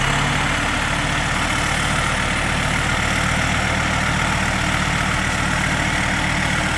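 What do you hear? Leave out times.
Hino dump truck's diesel engine idling.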